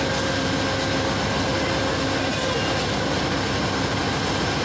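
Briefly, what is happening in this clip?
Steady low rumble and constant hum of an approaching diesel locomotive, still far off, with no change in pitch or loudness.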